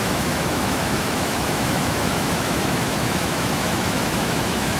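Whitewater rapids pouring over and around granite boulders in a mountain river: a steady, unbroken rush of water.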